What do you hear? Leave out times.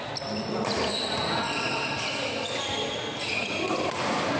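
Badminton rally in an echoing hall: racket hits on the shuttlecock and footfalls on the court, with indistinct voices.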